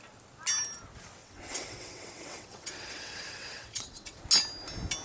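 Steel barbecue tools (tongs, spatula, fork) clinking against each other and the stand's steel bar and hooks as they are hung up. There are about half a dozen sharp metallic clinks with short ringing, the loudest about four and a half seconds in, and a soft rushing noise in the middle.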